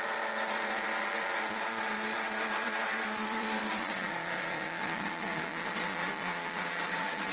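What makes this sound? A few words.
race car engine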